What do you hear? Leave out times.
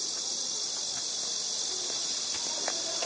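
A steady, high-pitched chorus of insects chirring in summer background ambience.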